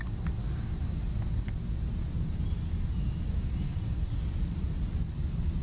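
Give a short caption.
Loud, steady low rumble throughout.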